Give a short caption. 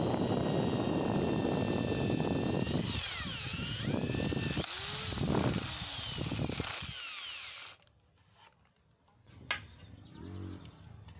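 Electric drill boring a spade bit through a wooden broom handle.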